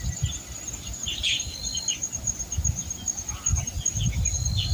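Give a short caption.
Birds chirping and calling over a steady high insect drone.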